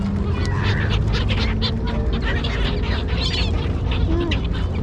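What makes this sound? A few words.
gull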